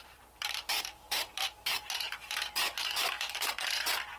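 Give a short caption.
Aerosol spray-paint can of red-rust colour being shaken, its mixing ball clattering in quick runs of clicks.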